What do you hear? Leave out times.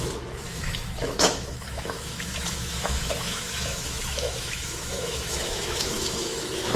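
Water running from a tap into a sink during hand washing, with scattered knocks and splashes as the hands move under it.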